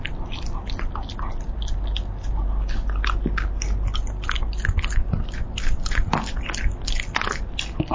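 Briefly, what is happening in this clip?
Shiba Inu chewing and biting a chewy chicken skewer treat close to the microphone: a run of irregular sharp clicks and crunches from its jaws.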